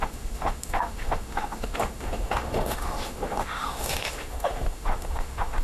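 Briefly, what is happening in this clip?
Close-miked mouth sounds of a person eating saucy mutton curry and rice by hand: wet, squishy bites and chewing in quick, irregular clicks.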